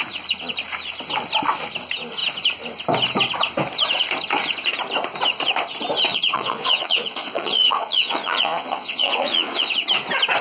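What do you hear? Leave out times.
A flock of hens and chicks clucking and peeping while crowding round a feed trough, with many short, high, falling peeps all the way through.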